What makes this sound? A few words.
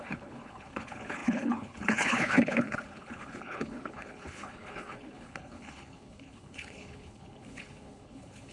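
cow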